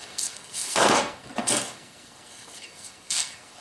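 Handling noises on a workbench: a plastic blister pack of guitar tuners set down and a wooden guitar neck picked up, giving a few short knocks and rustles about a second in, just before two seconds, and again past three seconds.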